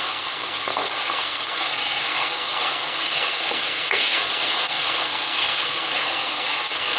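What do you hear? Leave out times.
Diced chicken, carrot and mushroom frying in a nonstick wok and being stirred with a silicone spatula.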